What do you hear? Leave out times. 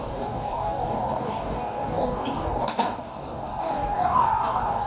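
Gym ambience.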